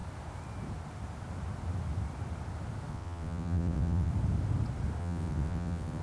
South, Island - In the midlle of lava fields Mýrdalssandur - morning
Iceland, 21 July 2013